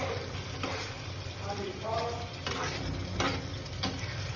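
A metal spatula stirring and scraping thick gravy in a frying pan while it sizzles over the flame, with a few sharp clicks of the spatula against the pan.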